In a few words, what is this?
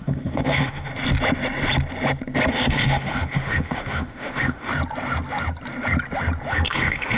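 speargun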